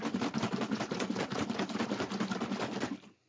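A bottle of 3M Imperial Hand Glaze polish shaken hard by hand, in a fast, even rhythm of about ten strokes a second that stops about three seconds in.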